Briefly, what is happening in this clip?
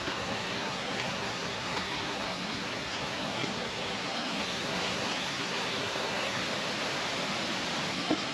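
Steady rush of a waterfall nearby, growing slightly louder, with a few faint knocks.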